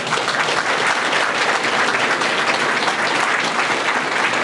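A crowd of people applauding, steady dense clapping.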